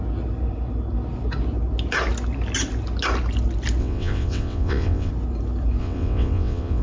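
Soft, quiet wet squishing of creamy alfredo penne as shredded mozzarella is tipped in and mixed through in a pan. Three sharp taps come close together about one and a half seconds in, and one more about four and a half seconds in.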